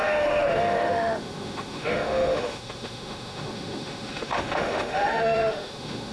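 A flock of sheep bleating, several overlapping bleats at first, then single bleats about one and a half seconds in and again near the end. One sharp knock sounds about four seconds in.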